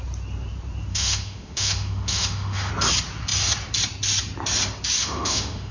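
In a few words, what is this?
spray can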